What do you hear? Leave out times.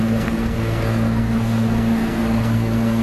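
Black & Decker 42 cm 1800 W corded electric rotary lawnmower running steadily while cutting grass: an even motor hum with the whirr of the blade.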